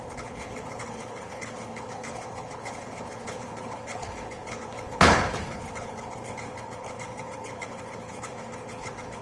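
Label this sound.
drone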